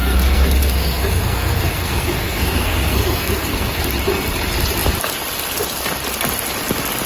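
Potato-stuffed pies frying in hot oil in a wide pan: a faint, steady sizzle.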